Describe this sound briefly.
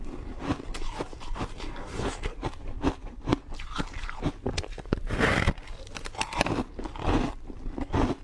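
Foam ice being bitten and chewed: a continuous run of crisp, irregular crunches.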